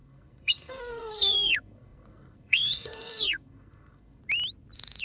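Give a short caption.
A sheepdog handler's whistle giving commands to working dogs: a series of shrill whistled notes.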